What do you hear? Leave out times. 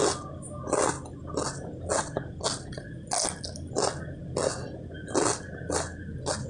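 A person chewing a mouthful of food close to a lapel microphone.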